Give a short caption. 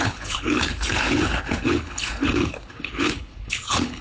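Biting and chewing of ice chunks coated in matcha and milk powder.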